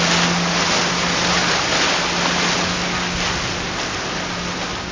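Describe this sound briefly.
Twin outboard engines of a Boston Whaler dual-console boat running at speed, a steady drone under the rush of the hull's spray and wake.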